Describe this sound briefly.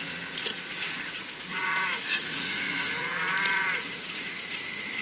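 Cattle mooing faintly from the herd of cows and calves: three drawn-out calls.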